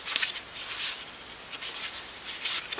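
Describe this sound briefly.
A stack of paper journaling cards being handled and flipped, the cards sliding and rustling against each other in short repeated swishes.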